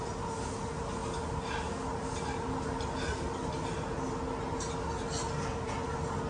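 A steady rumbling hum holding one constant tone, with a few light clinks of forks and knives on the steak plates.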